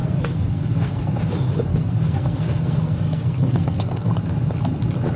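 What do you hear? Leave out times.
Adult boxer dog gnawing a chew stick close up, with irregular clicks and crunches of teeth over a steady low rumble.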